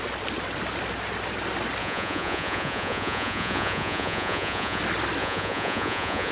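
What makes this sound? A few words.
water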